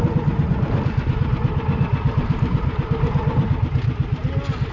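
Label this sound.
boat engine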